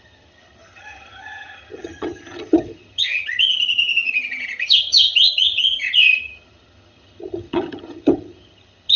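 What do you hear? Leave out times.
Orange-headed thrush (anis merah) singing two loud phrases of quick, falling whistled notes.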